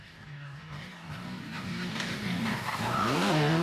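Suzuki Swift R+ four-wheel-drive rally car approaching at speed, its engine revving hard and growing steadily louder. The engine note drops briefly and climbs again a little after three seconds in.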